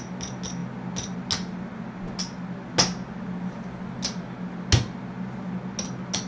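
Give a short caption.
Clay casino chips clicking against each other and onto the craps table as bets are stacked and placed.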